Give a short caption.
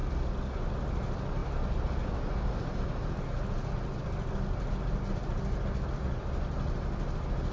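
Steady heavy rumble of a train running past a railway level crossing.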